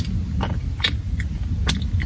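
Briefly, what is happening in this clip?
Close-up chewing of a Lunchables pizza snack: about ten irregular crisp crunches.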